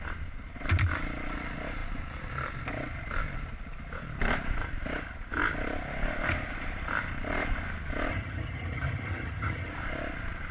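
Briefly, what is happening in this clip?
A 450 cc four-stroke dirt bike engine running under constantly changing throttle while the bike climbs a rocky trail. The bike clatters and scrapes over rocks throughout, with several sharp knocks.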